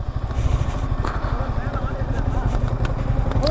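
Yamaha R15 V4's 155 cc single-cylinder engine running at low revs as the motorcycle rolls slowly, a steady low throb.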